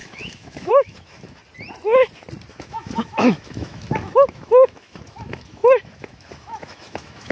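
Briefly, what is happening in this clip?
Men's rhythmic shouted war cries, short rising-and-falling 'hu' calls.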